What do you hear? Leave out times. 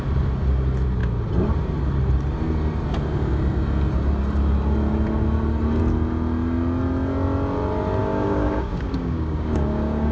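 Alfa Romeo GTV6's Busso V6 engine pulling hard on track, heard from inside the cabin. The engine note climbs steadily and drops back sharply at each upshift, several times through the lap.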